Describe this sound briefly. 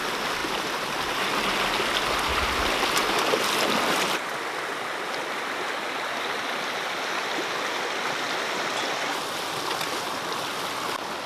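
Shallow stream rushing over rocks: a steady wash of running water.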